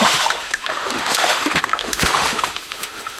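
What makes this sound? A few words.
footsteps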